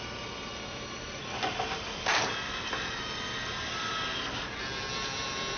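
Pioneer CLD-3070 LaserDisc player's open drive mechanism running, with a steady whine of several motor tones. A few light clicks come about one and a half seconds in, then one sharp mechanical click, the loudest sound, a moment later.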